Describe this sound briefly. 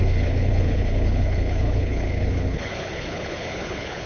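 An electric carpet machine's motor runs with a steady low hum and a thin whine.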